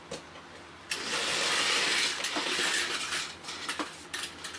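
Plastic toy train cars and blue plastic track clattering and rattling as a child handles them, a dense rustling clatter from about a second in, then a few light clicks near the end as a train car is pressed onto the track.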